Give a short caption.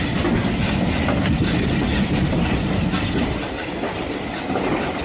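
Bulleid Battle of Britain class steam locomotive 34081 '92 Squadron' hissing steam as it pulls away.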